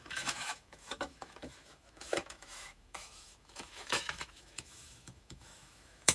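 Bone folder rubbing and scraping along the score lines of cardstock in short strokes, re-creasing the folds, with the stiff card rustling as it is turned and a sharp tap near the end.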